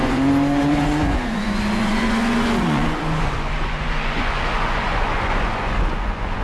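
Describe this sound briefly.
BMW Z4 35is (E89) twin-turbocharged straight-six engine heard from the driver's seat.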